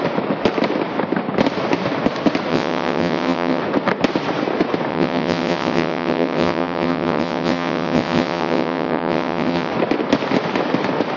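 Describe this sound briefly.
Fireworks display: a loud, continuous barrage of many bangs, pops and crackles going off close together.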